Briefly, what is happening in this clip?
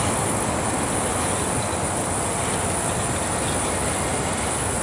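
Distant freight train rolling across a long stone-arch bridge: a steady, even rumble of wheels on rail, under a constant high trill of insects.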